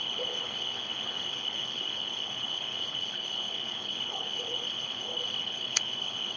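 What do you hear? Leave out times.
Steady, high-pitched chorus of crickets on a night with no rain.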